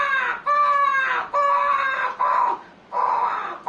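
A man's vocal imitation of a hen's panicked alarm squawking, as when a predator seizes it. About five loud cries in a row, each sliding down in pitch, the later ones hoarser.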